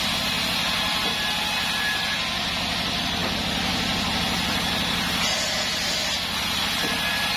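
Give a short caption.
Band sawmill running steadily while wadang timber is sawn: a constant machine drone with a few sharp knocks of wood on the saw table.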